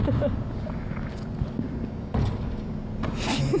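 A basketball bouncing on a gym's hardwood floor: a sharp thump right at the start, then a few scattered, fainter bounces about two seconds in.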